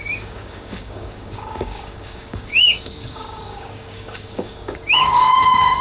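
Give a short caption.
Siberian crane chick giving a few faint, short rising peeps.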